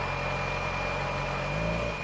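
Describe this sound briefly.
Yamaha R6 inline-four engine running at low revs as the bike rolls slowly.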